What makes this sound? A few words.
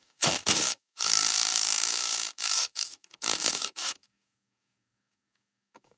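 power drill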